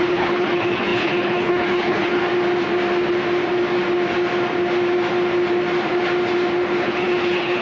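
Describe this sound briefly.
Paperboard gantry stacker and conveyor line running with a steady machine hum.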